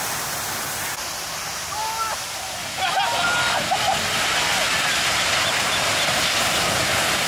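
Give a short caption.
Big shorebreak surf washing and breaking steadily.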